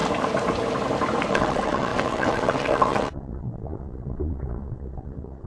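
Spinach purée bubbling and crackling in a frying pan with many small pops as it is stirred with a silicone spatula. About halfway through the sound drops suddenly to a fainter, duller bubbling while milk is poured into the pan.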